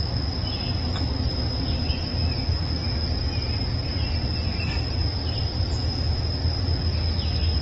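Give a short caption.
Insects trilling steadily at one high pitch, with faint scattered bird chirps and a low rumble underneath.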